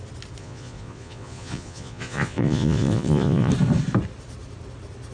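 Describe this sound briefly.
Chunky glitter being shaken from a plastic shaker bottle onto a metallic charger tray: faint scattered pattering and ticks.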